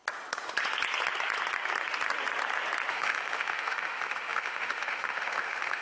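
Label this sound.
applause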